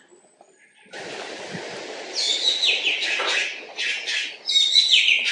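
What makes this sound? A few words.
animal call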